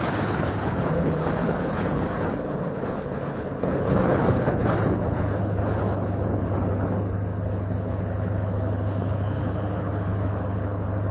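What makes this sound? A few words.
car engine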